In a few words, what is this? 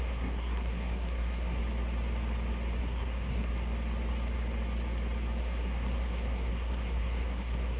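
engine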